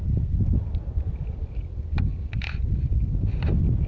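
Wind buffeting the microphone with a low rumble, a single sharp click a little past halfway, and a pickup truck approaching on the road, growing louder near the end.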